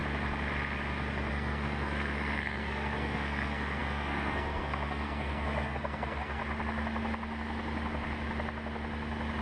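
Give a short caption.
Bell 47 G-2 helicopter running on the ground, its piston engine and turning rotor giving a loud, steady drone that holds one pitch without rising or falling.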